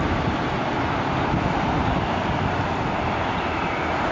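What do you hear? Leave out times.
Boeing 777-300 jet engines on short final and touchdown: a loud, steady rush of jet noise.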